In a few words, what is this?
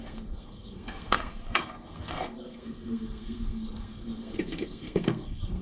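cooking utensils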